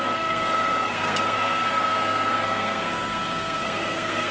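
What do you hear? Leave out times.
Kubota L3301 HST compact tractor's three-cylinder diesel engine running hard as the tractor pushes a giant log with its dirt-loaded front bucket.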